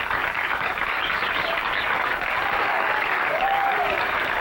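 A crowd clapping and applauding, with voices calling out over the clapping.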